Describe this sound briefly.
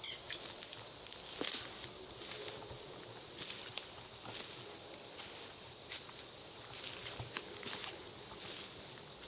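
Steady high-pitched buzz of insects in the swamp woods.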